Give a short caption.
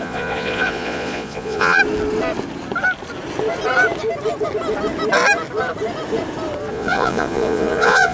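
Canada geese honking over and over, with several louder, sharper honks scattered through and a few drawn-out lower notes.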